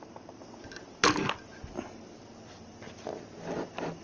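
Handling noise on a table: one sharp knock about a second in, followed by a lighter click and a few soft taps, as small metal motor parts and the camera are moved about.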